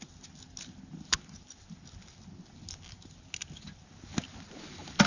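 Scattered small clicks and rustles of metal fishing pliers and gloved hands while a hook is worked out of a small panfish's mouth, with one sharper click about a second in and a short louder rustling burst near the end.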